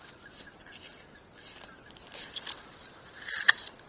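Dry corn stalks and grass of a hunting blind rustling and crackling as they are brushed, in a few short bursts from about two seconds in, the sharpest near the end.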